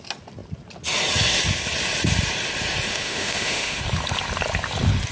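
Water poured into a very hot iron kadai with a stone in it, hissing as it flashes into steam to set up steaming. The hiss starts suddenly about a second in and slowly fades.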